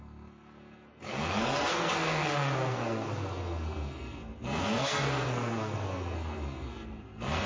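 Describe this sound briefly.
Audi S3 8V's turbocharged 2.0-litre four-cylinder through an ARMYTRIX aftermarket exhaust, idling.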